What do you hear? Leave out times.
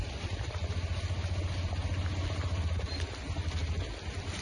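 Wind buffeting the microphone outdoors in rainy weather.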